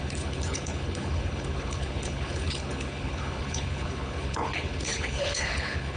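Steel spoon clinking against the metal pressure cooker and ghee container as ghee is spooned in: a few light, scattered clinks, with a louder cluster about four to five seconds in.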